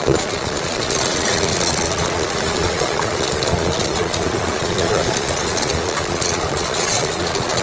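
A fishing boat's engine running steadily: a continuous low rumble with a wash of noise over it.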